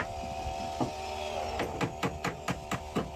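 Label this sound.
hammer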